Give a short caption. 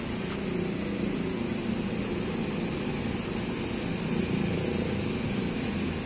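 Coach bus's diesel engine idling steadily.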